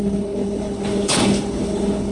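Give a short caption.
Two knocks from handling the deep fryer's parts.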